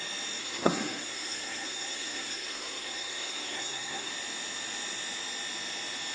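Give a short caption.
A 20 HP bottom-entry homogenizer running with no vessel fitted: its electric motor and rotor-stator head spinning at a constant speed with a steady whine.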